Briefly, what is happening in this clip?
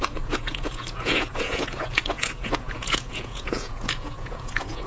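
Close-miked biting and chewing of large marinated black tiger shrimp: the shells crunch and crackle in many small sharp clicks, with a few louder bites.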